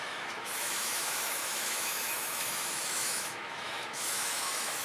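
Breath blown hard through a straw onto wet poured acrylic paint: a steady hissing rush in two long blows, with a short pause for breath about three and a half seconds in.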